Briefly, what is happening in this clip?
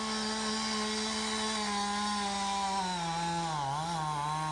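Two-stroke chainsaw cutting into a cottonwood trunk at full throttle, its pitch dipping and recovering over and over as the chain bogs in the wood.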